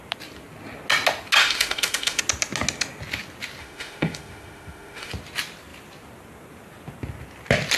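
Bengal kitten's claws and paws skittering on a hardwood floor during play: a fast run of sharp clicks and taps about half a second in, scattered single taps after, and another short cluster near the end.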